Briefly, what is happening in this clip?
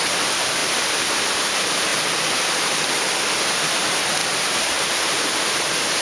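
Shallow rocky river rushing steadily over stones, close by.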